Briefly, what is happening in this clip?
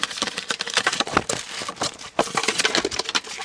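Plastic mailer bag crinkling and rustling as it is cut open with a pocket knife.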